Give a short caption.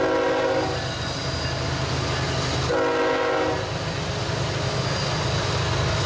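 Norfolk Southern GE ES44AC diesel locomotive, with an SD60 behind it, running past with a steady low engine rumble.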